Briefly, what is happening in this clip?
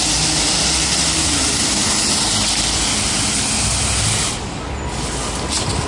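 Stiff-bristled push broom sweeping dry fallen lime leaves across stone paving slabs.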